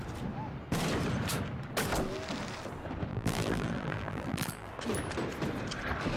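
Battle gunfire: repeated sharp rifle shots over a dense background of further shots and booms, with a loud shot about a second in and another about two seconds in.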